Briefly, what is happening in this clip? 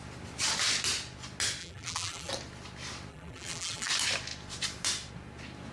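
Sharp clicks and taps at irregular intervals, some in quick runs: a dog's claws tapping and scraping on a laminate floor as it shifts about, impatient for its food.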